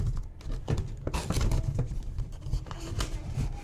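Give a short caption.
Paper banknotes rustling and crinkling as a handful of bills is fanned and counted by hand, with translucent binder envelope pockets and pages being turned and cash slid out of a pocket. Irregular short crackles and rustles, with no steady rhythm.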